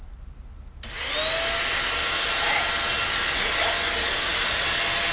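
Stick vacuum cleaner switched on about half a second in, its motor spinning up to a steady high whine and running on.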